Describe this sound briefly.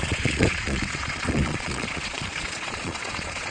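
Dirty, foamy carpet-cleaning waste water gushing from a hose onto dry leaves, a steady splashing pour with a few louder surges.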